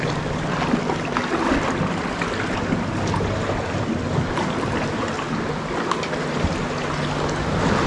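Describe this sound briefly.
Calm sea water lapping and gurgling against the rock and a sea kayak's hull.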